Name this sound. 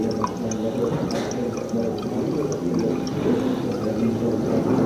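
pouring liquid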